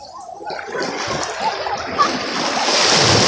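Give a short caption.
Small waves washing up a sandy shore at the water's edge.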